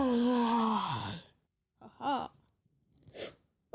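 A person's voice gives a long wordless cry that falls in pitch and lasts about a second and a half. About two seconds in there is a short wavering vocal sound, and near the end a brief breathy puff.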